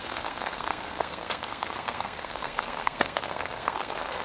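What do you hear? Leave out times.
Steady rain falling on a wet street and pavement.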